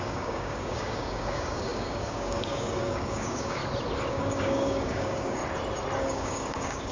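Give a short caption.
Birds chirping and singing in quick, high notes over a steady outdoor background.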